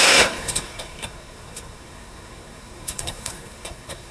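A short rush of breath into the microphone, then faint scattered clicks of a computer mouse and keyboard, a few near the start and a cluster about three seconds in.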